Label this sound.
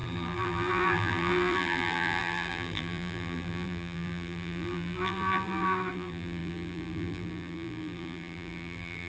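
truck engine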